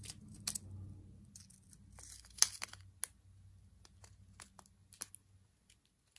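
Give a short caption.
Strips of clear plastic bags of square resin diamond-painting drills crinkling and crackling as they are handled, in scattered sharp crackles.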